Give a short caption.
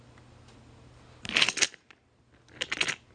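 Irregular handling noises from a toy train set: short rustles and clicks as the toy engine and plastic pieces are moved by hand, over a steady low hum.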